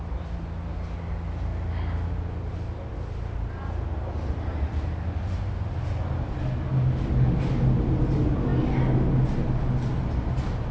under the bridge, pedestrians, cyclists, rythmic sound of cars from above
22 August 2009, 16:50